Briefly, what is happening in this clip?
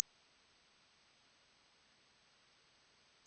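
A steady, high-pitched 7842 Hz pure sine-wave test tone, one unchanging pitch held throughout.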